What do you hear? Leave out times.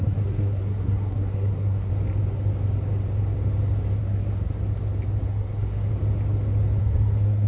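A car driving along at speed.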